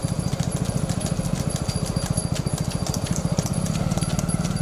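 Several motorcycles running slowly at low revs, a fast, steady engine pulse, with a bullock's hooves clopping on the paved road.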